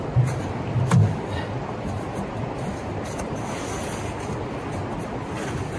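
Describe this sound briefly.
Shallow creek running steadily, with scattered knocks and clicks of camp gear being handled.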